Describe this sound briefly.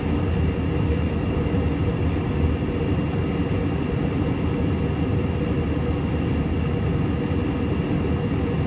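Cabin noise of an Airbus A320-214 during takeoff and initial climb, heard from a seat over the wing: the CFM56 jet engines at high thrust make a loud, steady rumble with a faint high whine above it.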